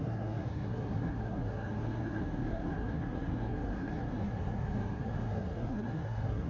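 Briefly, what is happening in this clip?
ATV engine running as it rides along a dirt trail, under a steady rush of wind and tyre noise.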